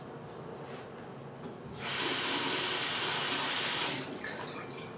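Bathroom sink tap turned on and running for about two seconds, starting two seconds in and cutting off sharply. Before it, faint repeated scrapes of a single-edge safety razor drawn over lathered stubble.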